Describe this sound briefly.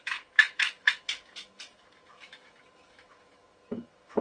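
Chrome-wire caddy shelf and its clip clinking against a metal tension pole as they are handled and slid along it: a few sharp clicks.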